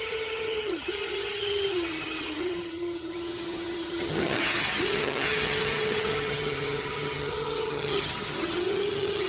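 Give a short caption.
Huina 1594 RC excavator's electric motors whining in repeated stop-start strokes as the boom, arm and bucket move, the whine stepping between a higher and a lower pitch.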